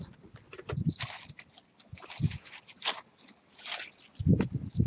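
Puppies wrestling on dirt, with short scuffling clicks and scratches, over a steady high pulsing chirp of crickets. A louder low rumble comes in about four seconds in.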